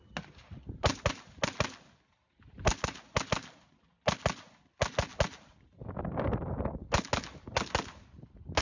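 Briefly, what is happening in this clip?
Rifle fire: strings of quick shots in pairs and threes.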